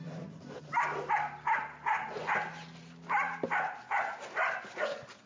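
A dog barking repeatedly in two quick runs of short barks, about three a second, with a brief pause between them.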